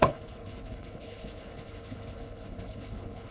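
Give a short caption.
Salt shaker of fine sea salt being shaken over vegetables on a baking tray.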